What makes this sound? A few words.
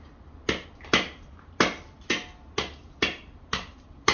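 ice chipping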